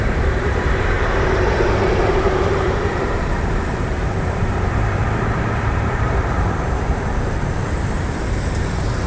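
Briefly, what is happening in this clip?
Street traffic noise: a steady wash of passing road vehicles.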